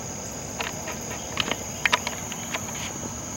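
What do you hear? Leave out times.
Steady high-pitched drone of insects, with a few short clicks and taps scattered through it.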